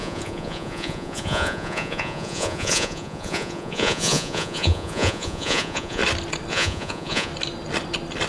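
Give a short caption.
Close-miked mukbang eating sounds: chewing and slurping spicy rice cakes and ramen noodles, with scattered clicks of chopsticks against the bowl and pot. A faint steady hum runs underneath.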